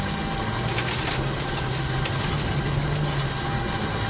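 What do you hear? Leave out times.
A 1989 Toyota Celica GT4 rally car's turbocharged four-cylinder engine at full effort on a special stage, heard from inside the car. The revs climb and drop again and again through gear changes, over a constant loud rush of road and tyre noise, with a few sharp knocks from the car hitting bumps or stones.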